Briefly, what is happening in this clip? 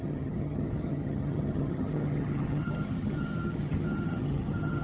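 Diesel earthmoving machinery running.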